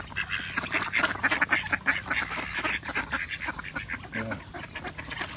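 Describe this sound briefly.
A flock of mallard ducks quacking and chattering on the water, a dense run of short overlapping calls.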